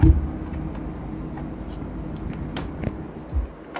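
Handling noise around a loose subwoofer driver in a chipboard baffle. There is one heavy low thump about a quarter second in, then a few light clicks and ticks, the last as a button on the hi-fi unit is pressed.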